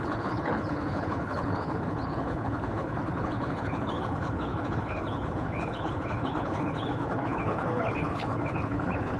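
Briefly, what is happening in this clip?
Twin V250 outboard motors idling, a steady rumble.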